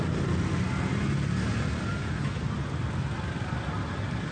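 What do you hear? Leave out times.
Street traffic with motorbike engines passing close by, over a steady rumble of road noise.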